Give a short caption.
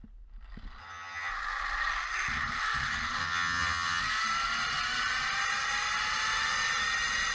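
Zipline trolley pulleys running fast along a steel cable, with wind rushing over the microphone. A loud whine rises in pitch as the rider picks up speed and falls again as the trolley slows.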